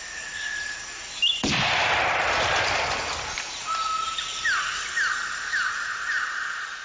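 A single gunshot about one and a half seconds in, echoing and slowly fading through the jungle, among whistled bird calls. Near the end a bird gives a run of about five quick falling notes.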